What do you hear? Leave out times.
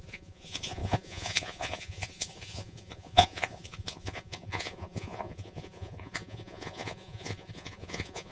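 Plastic bag of cornstarch crinkling and rustling as it is handled and the cornstarch is tipped out into a bowl.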